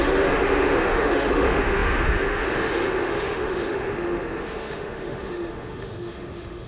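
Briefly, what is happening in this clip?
Emove Cruiser electric scooter riding along: a steady hum from the motor and tyres on asphalt.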